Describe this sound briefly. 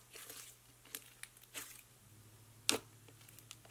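Thick, creamy slime being squeezed, folded and pressed by hand, giving irregular sticky clicks and pops, over a faint steady low hum.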